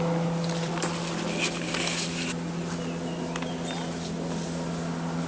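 Footsteps and brushing through woodland undergrowth, with scattered clicks and a short rustle about one and a half seconds in, over a steady low hum.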